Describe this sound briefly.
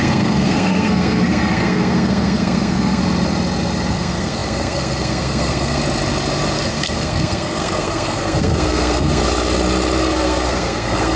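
Caterpillar 950 wheel loader's diesel engine running steadily while it handles logs with its grapple.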